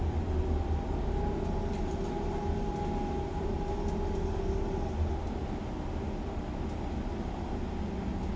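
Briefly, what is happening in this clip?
Gillig Advantage low-floor transit bus's engine and drivetrain heard from the driver's seat while driving in traffic: a steady low rumble with a faint whine that drifts in pitch with road speed.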